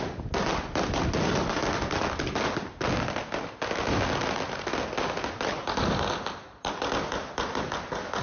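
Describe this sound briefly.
Strings of firecrackers going off in rapid runs of sharp bangs, with a few short breaks.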